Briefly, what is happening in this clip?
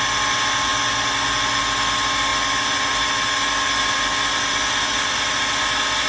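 Rollomatic CNC 148 P4 grinding machine running: a steady mechanical hum with a high whine made of several fixed tones, level and unchanging.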